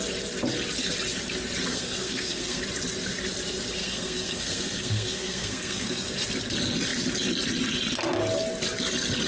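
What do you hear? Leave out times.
Kitchen faucet running into a stainless steel sink as a split Cornish hen is rinsed under the stream, water splashing off the bird and hands. A few light knocks against the sink.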